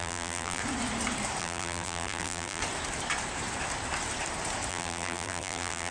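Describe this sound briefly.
Steady rain falling, an even hiss sprinkled with many sharp drip ticks.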